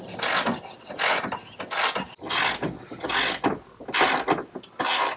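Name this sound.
ratchet wrench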